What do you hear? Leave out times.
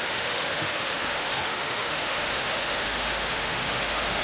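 Heavy tropical-storm rain pouring down steadily.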